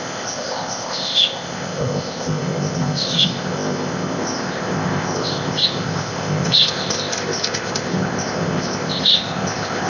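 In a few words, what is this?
bird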